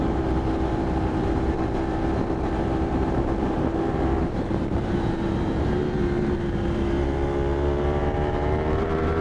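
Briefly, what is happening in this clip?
Ducati Streetfighter V4 motorcycle engine running at cruising speed under a steady rush of wind.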